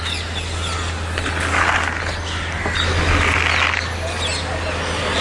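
A flock of birds calling together, with many short overlapping chirps and squawks. Two louder patches of rustling noise come about one and a half and three and a half seconds in.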